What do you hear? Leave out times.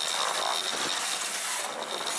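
Loaded grain wagons of a long freight train rolling past close by on a curve.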